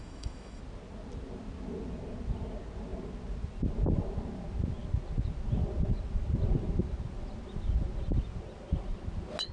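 Low wind rumble on the microphone, then near the end a single sharp click: a golf driver striking a ball off the tee.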